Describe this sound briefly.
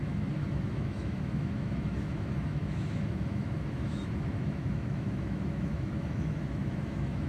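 Steady cabin roar of a Boeing 787-9 during climb-out, its GE GEnx-1B turbofan engines at climb power and air rushing past the fuselage, heard from a window seat beside the engine. A faint steady tone sits above the low roar.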